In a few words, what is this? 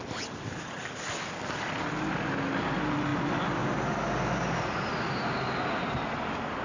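traffic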